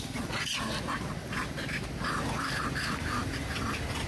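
Long-tailed macaques calling in a fight: a sharp, shrill cry under a second in, then a run of short squeals between about two and three and a half seconds.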